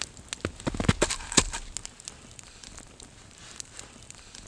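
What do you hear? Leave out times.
Campfire crackling while boots crunch and shuffle in snow beside it, broken by scattered rustles.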